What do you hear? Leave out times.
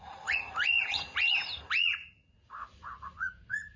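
Cockatiel chirping and whistling in quick runs of short sweeping notes, broken by short pauses. A repeat-back walking toy plays the calls back. A steady hum runs under some of the runs.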